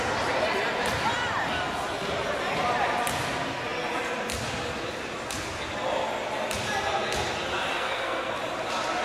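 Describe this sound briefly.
Chatter of many voices echoing in a large gym, with a basketball bouncing on the hardwood court again and again.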